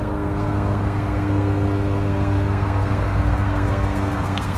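Steady low hum with a few even tones over outdoor background noise, and a few faint clicks in the second half.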